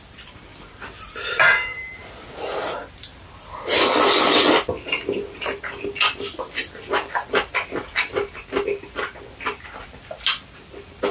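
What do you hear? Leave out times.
Close-up eating sounds.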